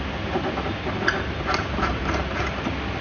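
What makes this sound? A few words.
pipe fittings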